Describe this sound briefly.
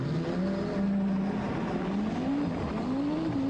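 Audi Quattro rally car's turbocharged five-cylinder engine revving hard, its pitch climbing and dropping again and again.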